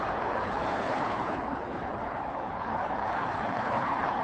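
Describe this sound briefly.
Road traffic of lorries and cars passing: steady tyre and engine noise that swells and fades several times as each vehicle goes by.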